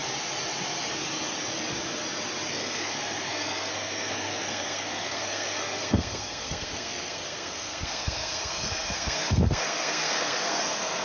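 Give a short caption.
Canister vacuum cleaner running steadily with its floor nozzle working a carpet.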